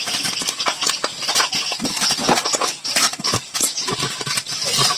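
Irregular clicks and light taps as the fuel pump assembly of a Yamaha NMAX scooter is worked loose and lifted out of its fuel tank by hand, with one sharper click about four seconds in.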